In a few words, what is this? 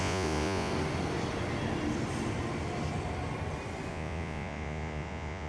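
train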